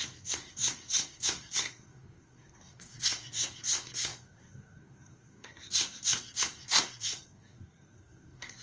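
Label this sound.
powder sprayer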